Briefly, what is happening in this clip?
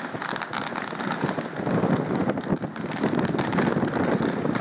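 Many fireworks and firecrackers going off at once, merging into a continuous crackling, popping din with no pauses.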